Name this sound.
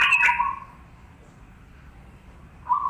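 dove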